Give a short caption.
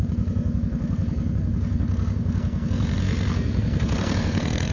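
A sport quad (ATV) engine idling steadily at close range.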